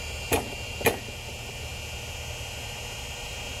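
A pitching machine throws a baseball and, about half a second later, the ball smacks into a catcher's mitt, two sharp knocks with the second the louder. A steady machine hum runs underneath.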